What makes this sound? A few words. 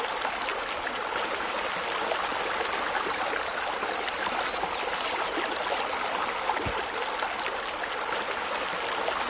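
running water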